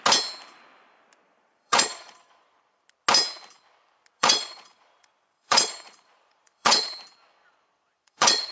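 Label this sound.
pistol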